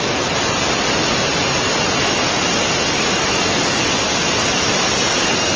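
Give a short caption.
F/A-18 jet engines running at high power: a steady loud roar with turbine whines that slowly rise and fall in pitch.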